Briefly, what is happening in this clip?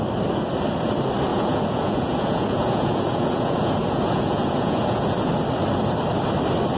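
Steady road and wind noise of a vehicle cruising at highway speed, heard from inside the cab.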